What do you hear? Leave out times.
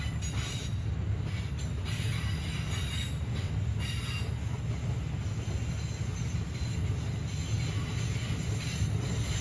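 Grain hopper wagons of a freight train rolling past close by: a steady rumble of steel wheels on the rail.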